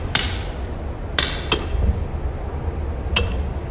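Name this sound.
tapping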